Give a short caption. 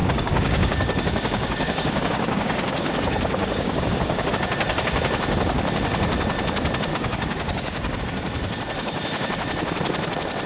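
Two CH-47 Chinook tandem-rotor helicopters running close by, one on the ground with rotors turning and one hovering low.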